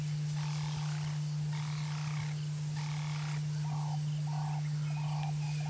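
A steady low hum throughout, with short croaking animal calls repeating about every half second to second, most regular in the second half.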